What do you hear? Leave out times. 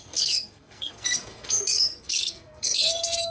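Rosy-faced lovebirds chirping: fast runs of short, sharp, high-pitched chirps and squawks, broken by a few brief pauses.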